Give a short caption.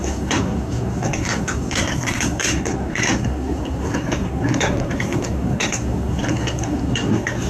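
Scattered light clicks and taps at an uneven pace, like typing, close to the microphone.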